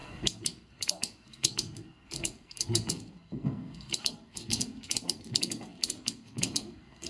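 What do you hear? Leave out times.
Ratchet strap buckle being cranked to pull a nylon tie-down strap tight.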